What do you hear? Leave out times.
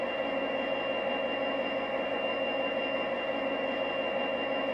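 Diesel locomotive engine sound from an ESU LokSound XL sound decoder, played through the speaker of a G-scale USA Trains SD70MAC model, running steadily with a thin high whine over the engine rumble.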